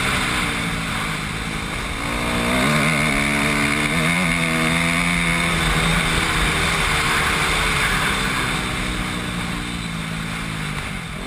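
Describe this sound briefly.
Dirt bike engine heard from the rider's helmet, revving up and down through the gears, with a steady rush of wind on the microphone.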